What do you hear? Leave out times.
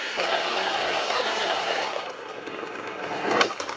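Home-built corn-milling rig running: a 400-watt electric grain mill whirring, with the small-motor-driven vibrating sieve beneath it rattling fast and evenly.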